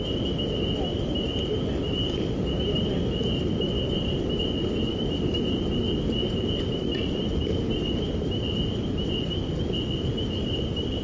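A steady chorus of crickets trilling at one high pitch over a low background rumble, with a few faint clicks.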